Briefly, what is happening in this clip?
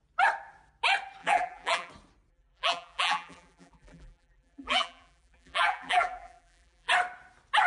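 Black Labrador retriever puppy barking at its own reflection in a mirror.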